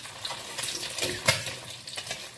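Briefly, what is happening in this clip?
An egg frying in hot oil in a metal wok, sizzling steadily with many small crackling pops and a few louder clicks.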